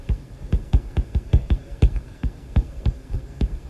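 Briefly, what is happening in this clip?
Stylus tip tapping and clicking on a tablet's glass screen during handwriting.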